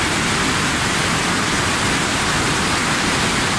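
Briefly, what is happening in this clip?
Rhine Falls: a steady, dense rush of falling and churning water, heard in several cuts.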